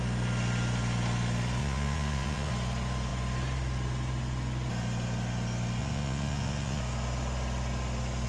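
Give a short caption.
Kubota BX23S compact tractor's three-cylinder diesel starting up and settling into a steady run.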